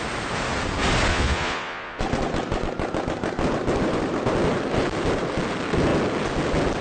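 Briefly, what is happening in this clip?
A huge string of fuse-linked firecrackers (truenos de mecha) going off in a continuous, very loud rapid crackle, with ground fountains spraying alongside.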